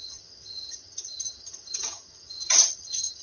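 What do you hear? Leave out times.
Light metal clicks and ticks of a screwdriver turning the terminal screws of a three-way light switch, tightening the red and black traveler wires under the screw heads. The clicks come irregularly.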